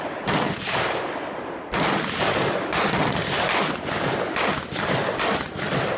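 Gunshots from a competition stage: seven shots at an uneven pace, roughly a second apart with a quick pair near the middle. Each shot trails a long echo.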